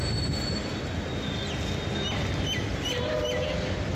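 Freight train of flat wagons rolling past, with a steady low rumble of wheels on rail joints. A thin high squeal sounds in the first second. Short high chirps come through the middle.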